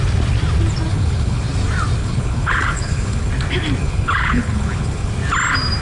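Three short, harsh calls from a large fowl, about a second and a half apart, over a steady low rumble. Faint small-bird chirps are heard between them.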